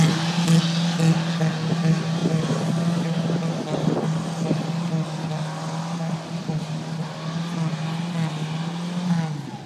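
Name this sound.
car engine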